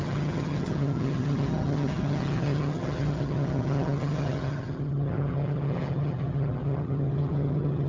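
Race truck's engine heard from inside the cab, a steady drone at low engine speed. Near the end its pitch briefly rises, and then the steady note drops away.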